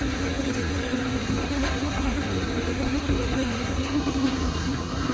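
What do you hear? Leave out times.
Road vehicles idling, a steady low hum with an even tone and a low rumble.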